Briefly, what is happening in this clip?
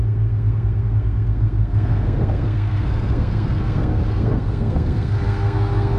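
Supercharged V8 muscle car engine running with a steady low drone.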